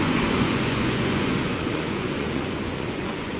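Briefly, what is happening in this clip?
Sea surf washing against shoreline rocks.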